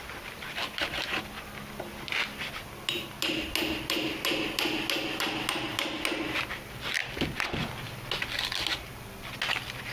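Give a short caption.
Hammer striking a steel chisel driven into a hardwood railway sleeper.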